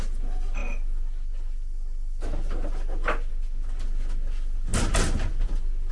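Off-camera rummaging: a cupboard being opened and closed and things moved about, with scattered knocks and clatters, the loudest about four and a half seconds in, and a heavy thump near the end.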